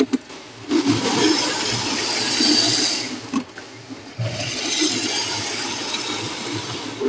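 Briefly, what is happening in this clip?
HO-scale model train running along the track: a faint whir of the locomotive's small motor and the wheels rolling on the rails.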